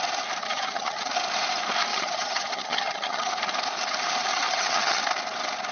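Stainless-steel toothbrush scrubbing around the oxidized contact track of a VCR's rotary encoder switch: a steady scratching of the bristles on the metal contacts.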